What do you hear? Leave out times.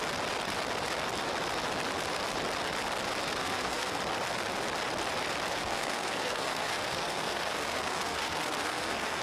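Steady rush of wind over a motorcycle-mounted camera's microphone at freeway speed, mixed with road noise, with no engine note standing out.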